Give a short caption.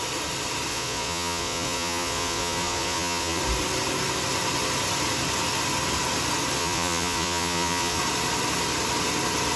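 Homemade band sawmill running steadily, its blade cutting lengthwise through a teak beam with a steady hiss and a faint steady tone.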